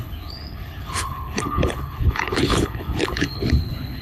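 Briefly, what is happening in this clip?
Outdoor forest ambience with a low steady rumble and a faint steady high-pitched tone.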